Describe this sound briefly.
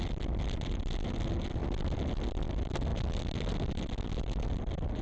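Loud, steady wind rushing over the microphone of a camera mounted on a moving e-bike, with a faint hum underneath that drifts up and down in pitch.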